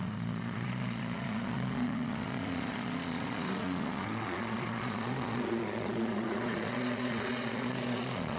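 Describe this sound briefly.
Mega truck's engine revving up hard as it launches and held at high revs while it ploughs through a mud pit, the revs wavering.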